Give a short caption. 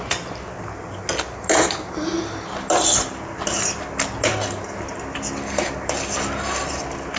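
Metal forks clinking and scraping on a steel serving tray as noodles are twirled and picked up, with scattered sharp clicks.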